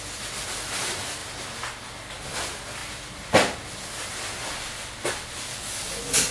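Steady hiss of a desktop PC's cooling fans and DVD drive running, with a few short knocks and rustles; the loudest comes about three and a half seconds in, and two smaller ones come near the end.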